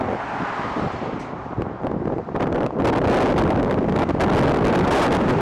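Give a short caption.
Outdoor wind buffeting the microphone over vehicle noise.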